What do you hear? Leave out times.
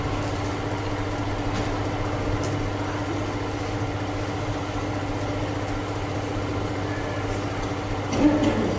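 A steady low hum with several constant tones throughout.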